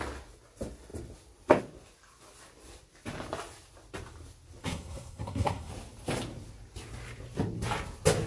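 Footsteps scuffing and crunching on loose rock and gravel inside a mine tunnel, uneven, with a sharper knock about one and a half seconds in.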